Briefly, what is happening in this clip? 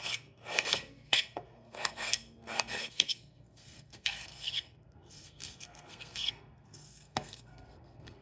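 Small kitchen knife slicing through a red onion on a ceramic plate.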